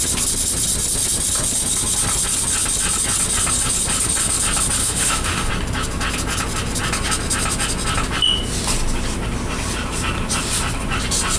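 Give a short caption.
A dog panting rhythmically, with a felt-tip marker rubbing across paper as it colours.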